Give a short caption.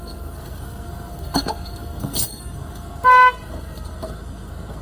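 A Yale forklift's engine idling steadily.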